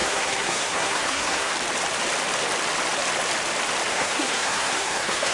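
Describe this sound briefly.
Steady faint rush of a flowing stream.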